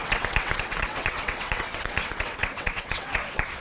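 Audience applauding, many hands clapping together, the clapping dying away near the end.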